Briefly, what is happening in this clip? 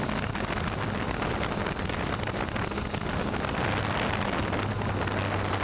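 3DR Solo quadcopter's four electric motors and propellers whirring loudly and steadily as it lifts off and climbs, heard through its onboard GoPro, with wind buffeting the microphone.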